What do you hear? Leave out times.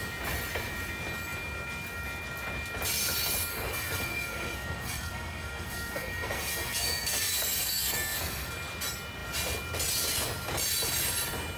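Freight train of covered hopper cars rolling past close by.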